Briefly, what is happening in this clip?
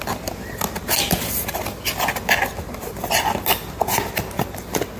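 Packaging of a perfume box being crinkled and torn open.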